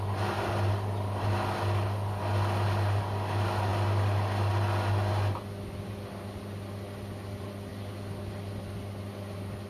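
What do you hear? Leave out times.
LG front-loading washing machine washing.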